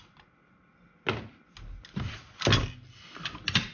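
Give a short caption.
Irregular clicks and knocks of a Stanley transitional hand plane being assembled and adjusted by hand: its metal blade parts clicking and its wooden body knocking against the bench.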